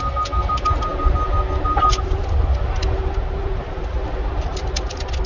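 Shock-corded tent pole sections clicking and rattling as they are pulled apart and folded, over a steady low rumble.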